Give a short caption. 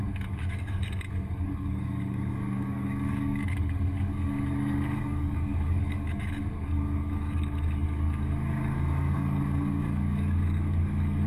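In-cabin sound of a Camaro Mustang Challenge race car's V8 engine accelerating hard from a standing start.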